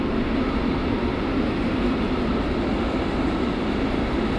At the tracks at Hagen main station. Here standing under the openn sky. A train driving in the station and an anouncement.
soundmap d - topographic field recordings and socail ambiencs
Hagen, Germany, 20 November 2013, 11:40